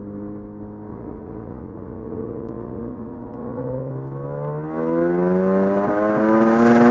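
Mazda FD RX-7's street-ported 13B twin-rotor rotary engine with a single turbo, accelerating, heard from inside the cabin. Its note climbs steadily and grows louder, with a hiss joining in about four and a half seconds in. Near the end it cuts off sharply for an upshift and picks up again at lower revs.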